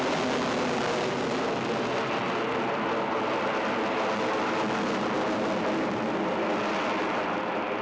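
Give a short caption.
F-22 Raptor's twin jet engines: a loud, steady jet roar as the fighter manoeuvres overhead, with a slowly sweeping, phasing quality throughout.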